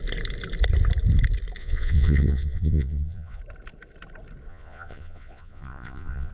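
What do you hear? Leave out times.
Water moving around a camera held underwater while snorkelling: a low rumble and sloshing that swells and fades, with scattered sharp clicks.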